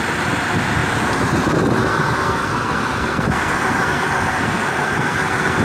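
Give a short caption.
Steady road traffic noise: car engines and tyres running close by on a busy road.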